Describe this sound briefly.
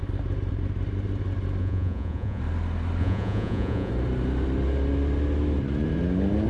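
Kawasaki Ninja ZX-10R's inline-four engine idling steadily.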